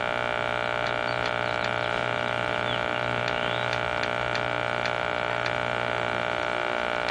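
A Zenith Space Command vacuum-tube console TV's loudspeaker giving a steady buzz with no programme sound over it. The owner blames the buzz more on the set's audio detector, a known Zenith weakness when the IF is slightly out of alignment, than on bad electrolytic capacitors.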